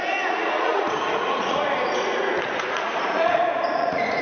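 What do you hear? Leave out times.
Basketball being dribbled and bounced on a hardwood gym floor during live play, amid continuous shouting and chatter from players and spectators, echoing in the large gym.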